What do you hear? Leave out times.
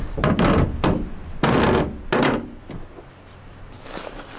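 Handling noises while a small ventilation fan and its vent hood are fitted: many light clicks and clatter.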